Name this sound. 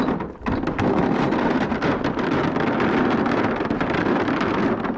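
pouring feed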